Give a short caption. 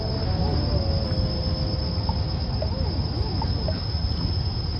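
Steady, high-pitched drone of insects, unbroken on one pitch, over a constant low background noise.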